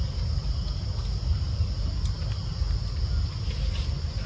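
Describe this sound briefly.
Steady high-pitched insect drone over a constant low rumble.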